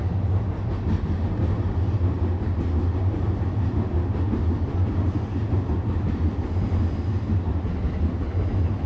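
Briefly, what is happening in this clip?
Electric train running on the tracks behind the wall.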